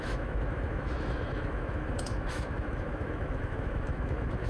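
A few sparse clicks at a computer keyboard and mouse, spread a second or more apart, over a steady low background hiss.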